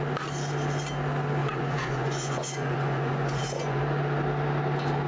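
Steel slotted spoon scraping and clinking against a stainless-steel kadhai as fried raisins are lifted out of hot oil, in a few short scrapes. Under it the oil sizzles gently and a steady low hum runs throughout.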